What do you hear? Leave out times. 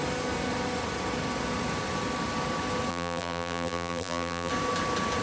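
Automatic horizontal hydraulic baler and its feed conveyor running as it compacts animal fiber, with a steady hum and whine.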